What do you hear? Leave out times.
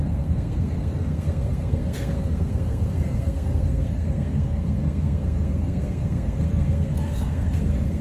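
Plant-protein food extruder running steadily while extruding.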